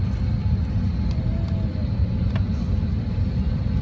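Steady low rumble of an airliner's passenger cabin, with a single faint click about two and a half seconds in.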